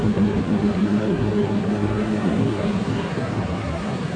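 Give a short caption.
Engine of the ferry boat Dai-18 Wakato Maru running with a steady hum over rushing water and wind.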